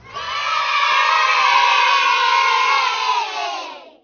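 A group of children cheering together in one long cheer that starts just after the beginning, holds loud, slides slightly down in pitch, and fades out at the end.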